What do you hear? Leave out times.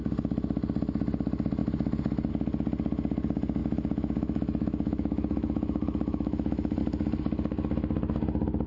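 Husqvarna TE511 dirt bike's single-cylinder four-stroke engine running at a steady idle.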